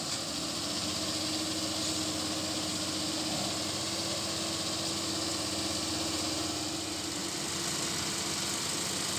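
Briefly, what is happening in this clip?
Claas Arion tractor running under steady load, pulling a Claas Rollant 454 Uniwrap round baler whose pickup is gathering chopped maize. The engine and baler drive make a continuous machine noise with a wavering mid-pitched hum.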